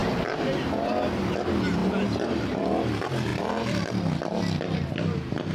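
Voices of people talking close by, not the narrator's, over a car engine running in the background, with a few sharp clicks.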